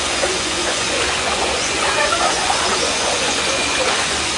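Water splashing and swirling steadily as a hand paddles in the pool beside a bamboo raft.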